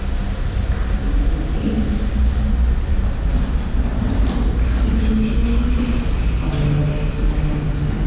Ospedale Maggiore, Piazza dell'Ospitale, Trieste, Italy - waiting room
hospital, waiting room
(SD702, DPA4060)